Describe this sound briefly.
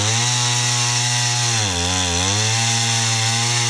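Husqvarna 395XP two-stroke chainsaw with a four-foot bar on an Alaskan chainsaw mill, running at full throttle while ripping a slab lengthwise through a log.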